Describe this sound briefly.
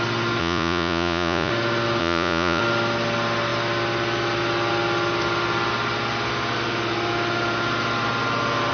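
Steady, many-toned hum of the hydraulic metal baling line's motors and pumps running.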